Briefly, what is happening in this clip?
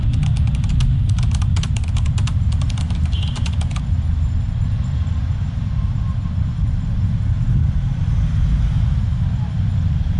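Road traffic on a city street, with a heavy low rumble and scattered clicks and knocks.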